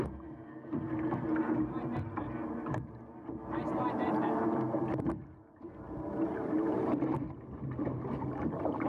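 Outboard engine of an OSY-400 race boat running at low speed: a steady pitched hum that swells and fades in loudness, dropping briefly about five and a half seconds in.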